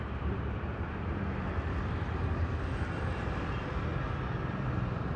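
Steady road traffic noise: vehicle engines and tyres running past, with a faint low engine hum.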